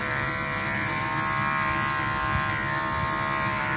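Electric dog-grooming clippers running steadily with an even buzz.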